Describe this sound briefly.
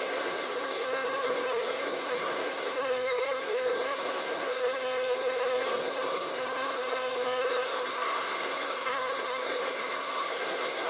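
Weinig four-sided planer/moulder running steadily, its cutter spindles and feed drive turning with no workpiece: an even mechanical hiss with a steady whine that does not change.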